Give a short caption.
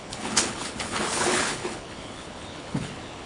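Newborn Jack Russell Terrier puppies suckling and shifting against their nursing mother: soft, irregular sucking and rustling noises that come in short spells a few times.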